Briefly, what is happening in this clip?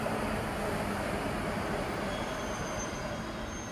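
Recorded sound of a real electric commuter train running on the rails: a steady rumble of wheels on track with a low motor hum and faint high wheel squeals.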